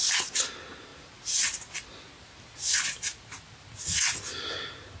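A handful of short, faint swishes of trading cards sliding against each other as a stack of Magic: The Gathering cards is flipped through one card at a time; the loudest comes about four seconds in.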